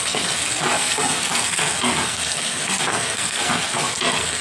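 Chopped onions sizzling in hot oil in a kadhai while a wooden spatula stirs and scrapes them around the pan in repeated strokes, with one sharper knock of the spatula about four seconds in. The onions are being fried until soft.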